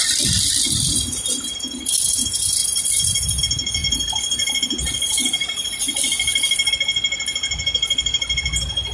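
Street ambience on a busy pedestrian crossing: a pedestrian crossing signal ticks rapidly at a high pitch, over the footsteps of a crowd and general traffic noise.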